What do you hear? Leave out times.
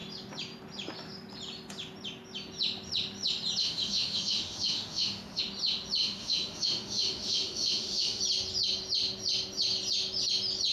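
Birds chirping.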